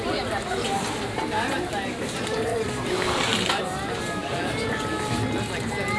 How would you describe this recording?
easter weekend, busy bus terminal, long distance busses start here